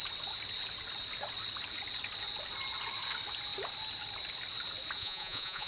種瓜坑溪, 成功里 Puli Township - early morning
Insects sounds, Cicadas cry, Sound of water, Chicken sounds
Zoom H2n Spatial audio
Nantou County, Taiwan, 13 July 2016